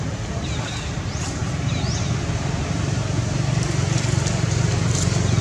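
A steady low rumble like a nearby engine running, growing slightly louder, with a few faint short high chirps over it.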